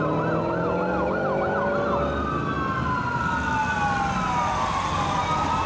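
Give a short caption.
Sirens of a responding fire engine and ladder truck sounding together: overlapping wails sweeping slowly up and down.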